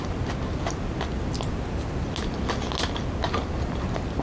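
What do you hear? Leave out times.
Close-up mouth sounds of eating soft boiled purple yam: irregular wet clicks and smacks of chewing, a few sharper ones standing out.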